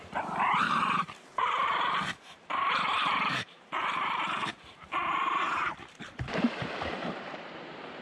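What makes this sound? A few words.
dog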